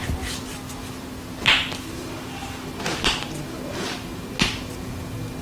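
Three sharp, loud snaps about a second and a half apart, made during a barber's head and back massage.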